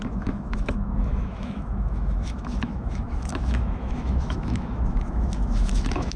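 Scattered small clicks and knocks of parts and wiring being handled during the grip install, with one sharper click a little before the end, over a low steady hum.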